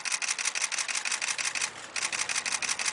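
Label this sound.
camera shutter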